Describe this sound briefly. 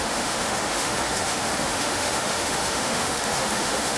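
Steady rain falling.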